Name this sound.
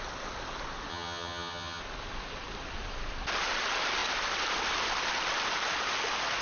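creek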